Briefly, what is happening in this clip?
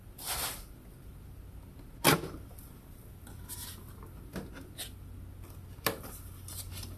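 Hands unboxing a cardboard toy box: tape and plastic film picked at, peeled and crinkled, and cardboard flaps pulled open.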